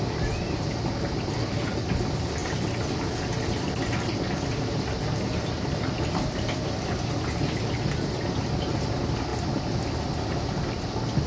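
Hot oil sizzling and bubbling steadily in a deep pot as food deep-fries, with many small crackling pops. There is a short knock near the end.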